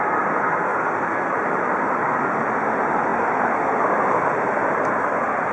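Steady, even noise of heavy street traffic with fire trucks driving past, with no siren tone; it cuts off abruptly near the end.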